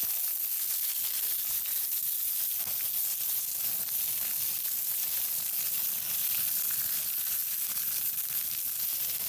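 Pork pieces sizzling on a flat stone heated over a wood fire: a steady, loud hiss with many small pops and spits.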